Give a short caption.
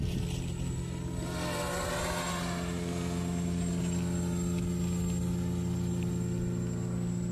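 Small 250 mm FPV quadcopter flying overhead: a steady buzzing hum from its electric motors and propellers.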